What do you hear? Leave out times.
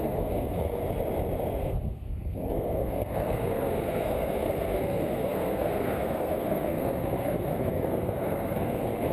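Wind rushing over an action camera's microphone in flight on a tandem paraglider.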